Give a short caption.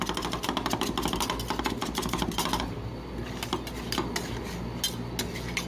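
Steel spatulas chopping and scraping ice cream mixed with Fruity Pebbles cereal on a frozen steel cold plate.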